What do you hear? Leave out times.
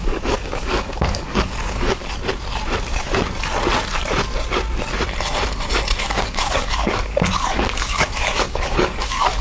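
A person biting and chewing thin pieces of frost ice: a dense run of sharp crunching cracks as the brittle ice breaks between the teeth, with a few louder snaps.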